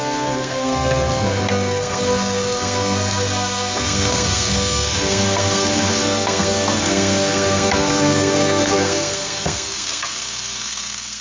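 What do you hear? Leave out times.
Diced onion and garlic sizzling in hot oil in a nonstick pan, with a wooden spoon knocking and scraping against the pan as they are stirred.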